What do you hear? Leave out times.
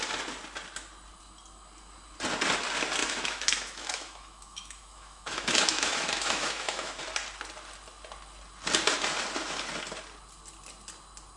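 Plastic food packets crinkling and rustling as they are handled, torn open and shaken, in repeated short bouts.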